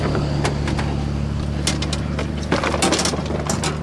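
Motor vehicle engine idling with a steady low hum, with several knocks and clatters of gear being handled, most of them about three seconds in.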